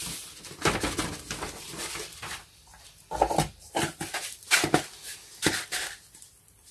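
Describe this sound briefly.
Scattered light knocks, clicks and rustling as small craft supplies, a container of sand and a sheet of paper, are handled and put away on a desk.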